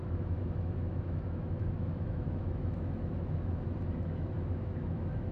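A car driving, heard from inside the cabin: a steady low rumble of tyres on the road and the engine running, with a faint steady hum.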